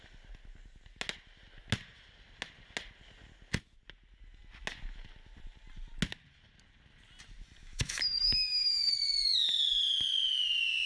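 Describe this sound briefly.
Consumer fireworks going off, with scattered sharp bangs and crackling pops throughout.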